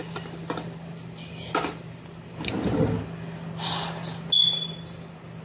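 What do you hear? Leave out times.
A small paper bandage packet being handled, giving a few light clicks and rustles over a steady low hum.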